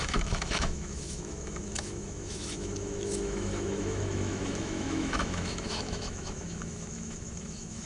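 Cats chewing and eating cooked meat, with scattered small clicks over a low steady rumble; two sharp knocks about half a second in are the loudest sounds.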